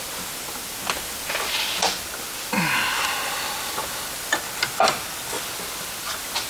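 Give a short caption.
Scattered clicks and knocks of hand tools and metal parts being handled in a car's engine bay.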